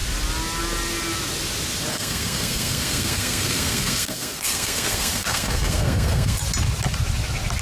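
A bow shot at a whitetail doe: two sharp snaps close together about halfway through, the release and the arrow striking. A couple of seconds later comes a stretch of rustling in dry leaves as the deer runs off.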